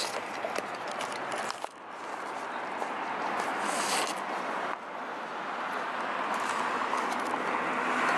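Steady rushing noise of passing road traffic, mixed with a bulldog licking and gnawing a paper coffee cup that scrapes against a stone bench.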